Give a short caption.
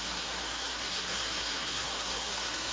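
A tractor engine running while a vertical tub mixer wagon's discharge conveyor throws feed into a feed bunk: a loud, steady mechanical rush over a low engine hum.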